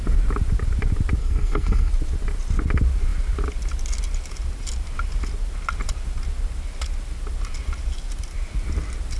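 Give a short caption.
A climber's breathing and short wordless vocal sounds while climbing a granite crack, with scattered clicks and clinks of climbing gear (nuts on a carabiner) being handled, over a steady low rumble on the microphone.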